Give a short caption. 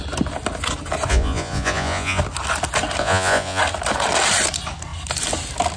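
A cardboard trading-card blaster box being opened by hand: flaps pulled open and card packs slid out, with small taps, scrapes and paper crinkles.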